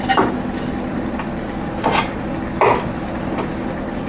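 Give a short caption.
A kitchen knife knocking on a wooden chopping board while cutting chicken meat from the bones.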